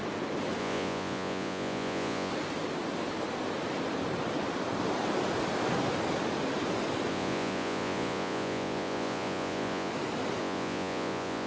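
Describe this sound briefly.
Rushing of a whitecapped sea and a ship's foaming wake, heard from the deck of the moving ship as a steady roar.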